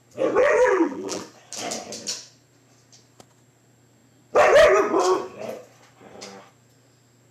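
Siberian husky vocalizing at close range, its pitch bending up and down, in two loud bouts about half a second in and about four and a half seconds in, each followed by shorter, quieter calls.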